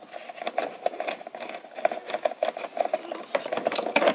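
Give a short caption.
Ratchet wrench clicking as a bolt at a Nissan 350Z's interior door handle is turned, with the tool knocking against the plastic door trim.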